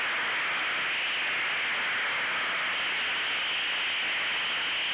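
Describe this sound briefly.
Trail motorcycle riding along a dirt track, its engine running and rising and falling in pitch, under a steady loud rush of wind noise.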